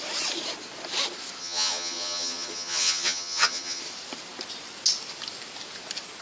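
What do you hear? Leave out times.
Straps, zips and buckles on a Litheli FrozenPack backpack fridge being handled: rustling and rasping with scattered sharp clicks and knocks. The fridge is being strapped into a car's back seat.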